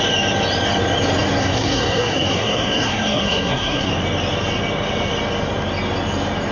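NJ Transit ALP-45DP locomotive and its train moving away over the rails, wheels squealing with thin high tones, the rumble fading steadily.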